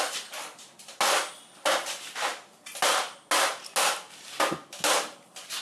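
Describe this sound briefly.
A Toshiba DVD player's dented metal case being struck again and again with a metal bar.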